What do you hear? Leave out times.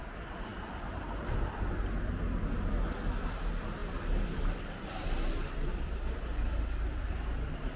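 City street traffic, with heavy vehicles rumbling past. Several short, sharp air-brake hisses stand out.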